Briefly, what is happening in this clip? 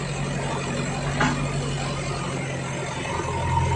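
JCB backhoe loader's diesel engine running steadily as its backhoe arm works.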